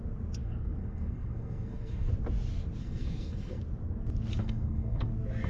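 Low, uneven wind rumble on the microphone, with a soft hiss in the middle and near the end and a few faint clicks.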